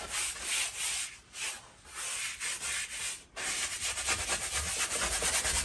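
Wide flat brush scrubbing thinned oil paint onto a stretched canvas in quick back-and-forth strokes. There are two short pauses, about one and a half seconds in and again about three and a half seconds in.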